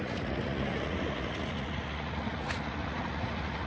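A vehicle engine idling steadily, a low even hum with nothing sudden over it.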